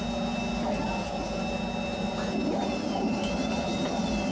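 Steady electrical hum with a thin high-pitched whine, and soft rustling and clicking of thin wires and alligator clips being handled, most noticeable around the middle.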